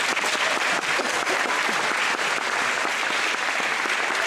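Audience applauding, a steady clapping throughout.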